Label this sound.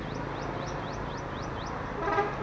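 traffic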